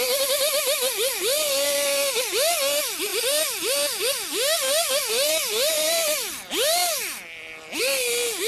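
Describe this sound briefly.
Small two-stroke engine of a vintage Stihl garden tool being worked.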